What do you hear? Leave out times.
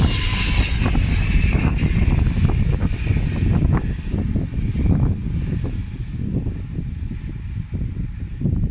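Airliner passing close by.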